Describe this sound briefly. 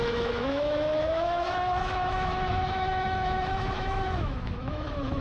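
Radio-control model boat's motor running hard on the water, over a steady rush of water and wind.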